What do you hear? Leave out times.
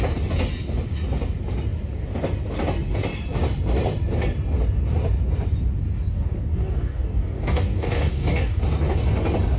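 Freight cars of a Union Pacific mixed freight (covered hoppers, a coil car, boxcars) rolling past: a steady loud rumble of steel wheels on rail with constant irregular clicking and clanking.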